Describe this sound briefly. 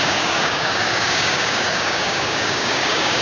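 Jet noise from an F-4EJ Kai Phantom II's twin J79 turbojets at high power.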